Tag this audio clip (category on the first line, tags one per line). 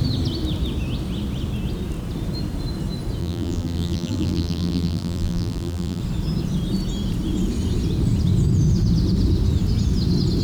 Soundscapes > Nature
ambience
birds
field
morning
nature
recording